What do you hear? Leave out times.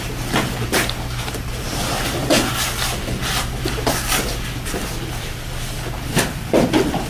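Irregular thuds and slaps of children's taekwondo sparring: padded kicks and punches landing and feet stamping on foam mats, about a dozen knocks at uneven intervals over a steady low hum.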